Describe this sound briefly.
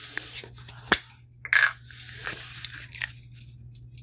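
Handling noises: a few sharp clicks and knocks with some rustling, as an aerosol can of CRC contact cleaner is readied by hand. A faint steady hum runs underneath.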